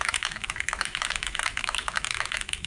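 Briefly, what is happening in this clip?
Typing on a stock Keychron Q8 mechanical keyboard with Gateron G Pro Red linear switches, a steel plate and double-shot PBT OSA keycaps.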